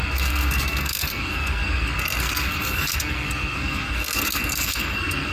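Utility knife blade scraping and shaving the rolled inner edge off the end of a freshly cut copper pipe: small irregular metallic scrapes and clicks over a low steady hum.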